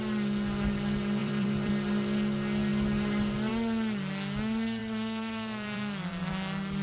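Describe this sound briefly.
Quadcopter's electric motors and propellers buzzing in flight with a steady pitch.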